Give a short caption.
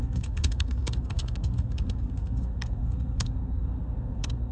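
Steady low server drone, loudest throughout, under irregular computer-keyboard typing clicks.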